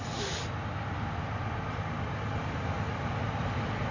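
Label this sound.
diesel locomotive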